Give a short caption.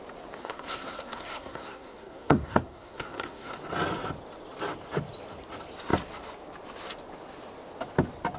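Loose sawn wooden boards being handled and fitted by hand: irregular knocks and clunks of plank against plank, with scraping as boards slide into place.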